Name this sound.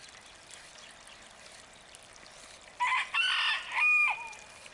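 rooster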